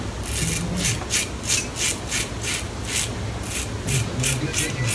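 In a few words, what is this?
safety razor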